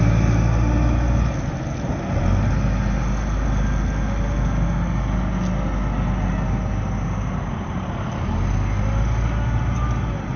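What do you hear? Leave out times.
Caterpillar 950B wheel loader's diesel engine working under changing load, rising and falling as the machine digs, lifts and dumps its bucket of gravel.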